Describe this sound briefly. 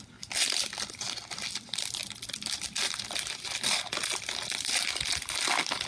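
Foil wrapper of a Select basketball card pack crinkling and tearing as it is pulled open by hand.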